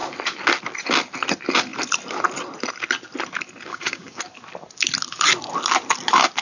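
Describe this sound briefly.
Close-miked biting and chewing of crunchy food: a steady run of crisp crunches.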